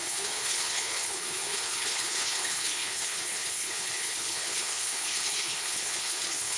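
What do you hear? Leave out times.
Ryobi 40-volt cordless 14-inch electric chainsaw cutting through the dry trunk of a dead peach tree. It runs continuously under load, with the motor's pitch repeatedly sagging and recovering as the chain bites into the wood, over a steady rasp of chain on wood.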